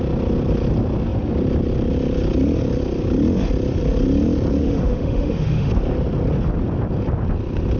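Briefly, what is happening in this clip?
Dirt bike engine, likely a Beta RR 500 four-stroke single, running under way with heavy wind noise.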